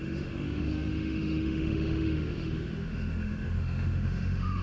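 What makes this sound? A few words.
vehicle engine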